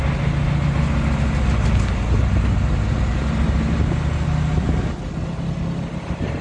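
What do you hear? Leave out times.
Engine of a loaded grain truck running under load, heard from inside the cab.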